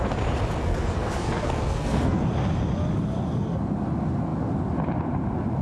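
Loud, continuous deep rumbling noise, with a faint high whine over it for about a second in the middle.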